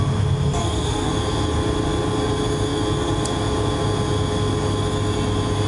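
A steady mechanical drone, like a motor or engine running, holding an even level and cutting off abruptly at the end.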